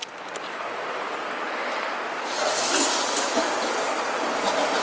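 A short knock, then a steady rush of water running into a stainless-steel dog bowl as it is refilled, swelling a little partway through.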